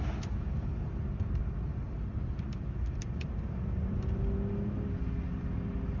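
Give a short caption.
Car engine and wet-road tyre noise heard from inside a car's cabin at highway speed, with a steady low rumble and an engine note that rises and falls as the revs change through the bends.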